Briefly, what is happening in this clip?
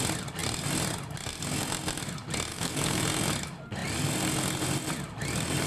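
Electric mini chopper (hachoir) with a stainless steel bowl chopping fresh parsley.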